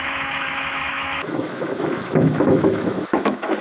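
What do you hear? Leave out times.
LEGO Technic electric motors running at high power with a steady whir, spinning the robot football players.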